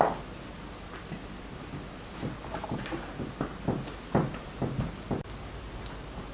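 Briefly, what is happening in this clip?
Soft dough being patted and pushed into a ball by hand on a floured wooden board: a run of soft thumps and slaps.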